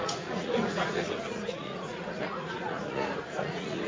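Many people chatting at once in a large room, an overlapping babble of conversation with no single voice standing out, and one small click shortly after the start.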